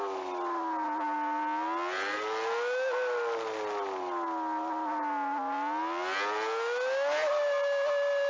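MV Agusta Brutale inline-four engine under a lapping rider, the revs falling as the bike slows, climbing again, falling, then rising and holding a high steady note near the end.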